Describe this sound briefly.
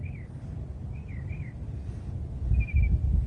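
A bird calling faintly.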